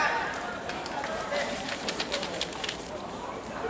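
Players' voices calling and shouting across an outdoor football pitch, loudest at the start, with a quick run of about eight sharp clicks between two and three seconds in.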